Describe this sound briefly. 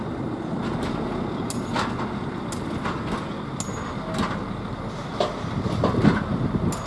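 Pair of ČD Cargo electric locomotives rolling slowly over yard points, wheels clicking and knocking at the rail joints and crossings.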